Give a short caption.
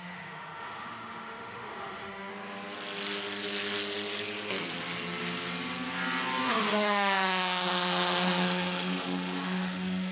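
Honda Civic Type R FL5 TCR race car's 2.0-litre turbocharged four-cylinder engine accelerating past on a wet track.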